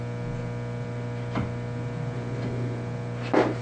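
Small carving knife paring slivers off hard wood: a faint short snick about one and a half seconds in and a sharper, louder one near the end. A steady electrical hum runs underneath.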